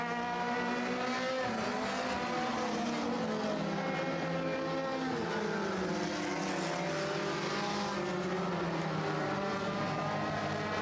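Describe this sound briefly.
Several dirt-track race car engines running together, their pitches rising and falling and overlapping as the cars rev and lift around the oval.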